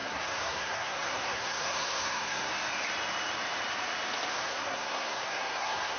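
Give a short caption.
Steady, loud background noise with no speech.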